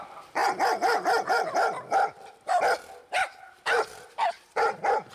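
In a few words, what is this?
dog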